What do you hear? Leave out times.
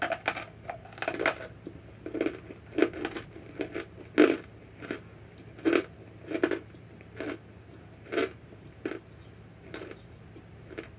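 Close-up chewing of a dry piece of cornstarch.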